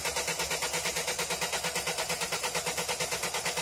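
Peugeot Expert's 1.6 HDi (DV6UC) four-cylinder diesel turning over on the starter motor, a loud, steady, evenly pulsing cranking sound without the engine settling into an idle. It points to a crankshaft–camshaft synchronisation fault, traced here to a bent crankshaft sensor target on the pulley with the timing belt rubbing.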